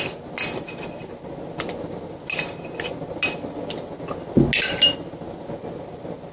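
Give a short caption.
A spoon clinking and scraping against a white bowl during eating: about a dozen short, ringing clinks at irregular intervals.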